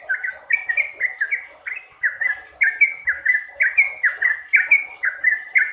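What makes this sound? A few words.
bulbul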